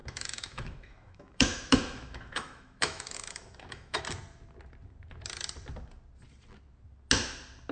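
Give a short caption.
Ratchet wrench clicking in repeated runs of quick clicks as a car wheel's lug nuts are run down and tightened, with a few louder clacks.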